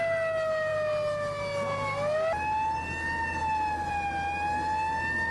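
Fire rescue truck's siren wailing, heard from inside the cab. The pitch slides slowly down, jumps back up about two seconds in, then climbs slowly again, over the steady low hum of the truck.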